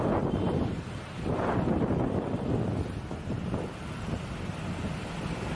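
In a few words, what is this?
tractor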